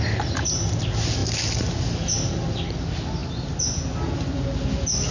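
A bird giving a short high chirp four times, evenly spaced about a second and a half apart, over quiet outdoor ambience with a few faint rustles.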